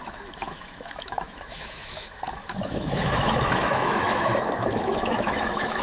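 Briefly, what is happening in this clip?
Scuba regulator breathing underwater: a hiss on each inhale and a spell of bubbling on each exhale, in a slow repeating rhythm.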